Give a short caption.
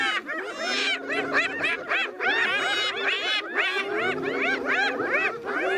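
A clan of spotted hyenas calling while mobbing lions at a kill.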